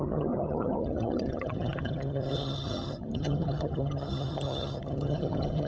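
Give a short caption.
Underwater gurgling and bubbling from a diver's helmet exhaust as the diver breathes, heard through an underwater camera.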